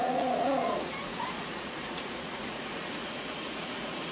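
Miniature schnauzer puppy 'talking': one drawn-out howling whine that rises and falls back in pitch over about a second.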